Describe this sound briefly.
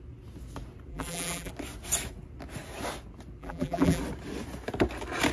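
Cardboard toy packaging being handled and opened: irregular scraping and sliding of the box with a few sharp knocks.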